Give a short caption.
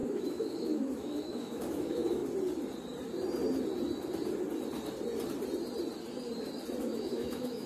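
A flock of domestic pigeons cooing together in a continuous overlapping drone, with faint high chirping over it.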